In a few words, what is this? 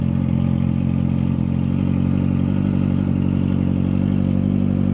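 motorcycle exhaust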